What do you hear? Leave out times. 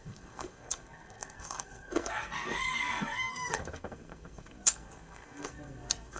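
Crisp bites and chewing of crispy fried pork strips: many short sharp crunches.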